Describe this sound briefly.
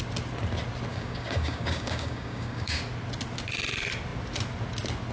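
Toco toucan's bill tapping and knocking on a paperboard phone box and tabletop.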